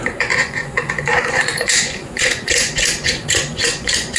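A metal knurled thumb bolt being screwed by hand through a 3D-printed plastic clamp block into an M6 nut. The threads give a faint scraping, then a quick even ticking, about three a second, from about halfway.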